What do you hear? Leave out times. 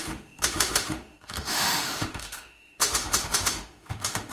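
Zeta manual typewriter being typed on.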